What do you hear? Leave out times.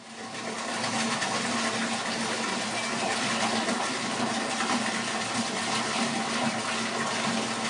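Steady rush of falling water, as at a small waterfall.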